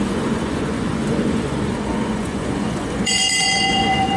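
A bell is struck once about three seconds in and rings out with a clear metallic tone that slowly fades, over a low steady background of the open-air track. In an elimination race a bell like this is rung at the track to mark the laps.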